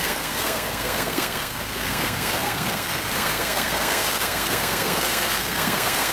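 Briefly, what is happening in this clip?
Steady rush of wind on the microphone over water splashing and hissing along a sailboat's bow and hull as it sails.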